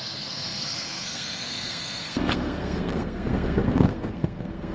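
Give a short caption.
CNC router running as its spindle cuts lines into an MDF sheet, a steady high whine over a mechanical hum.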